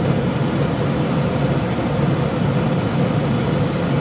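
Steady rush of a car's air conditioning blowing inside the cabin, with a low, even hum under it.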